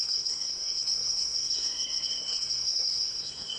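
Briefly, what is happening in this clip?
Rainforest insect chorus: a steady, high, finely pulsing buzz.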